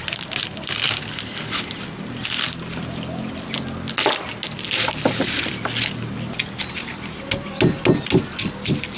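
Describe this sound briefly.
Garlic being prepared with a broad-bladed knife on a wooden board: crackling papery skins as the bulb is broken apart.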